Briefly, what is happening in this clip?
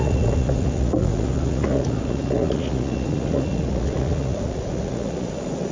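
Low rumble with scattered light knocks and handling sounds in an aluminum jon boat while a small largemouth bass is reeled in and lifted from the water.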